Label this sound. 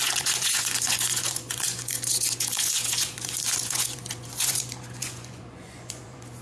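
card pack wrapper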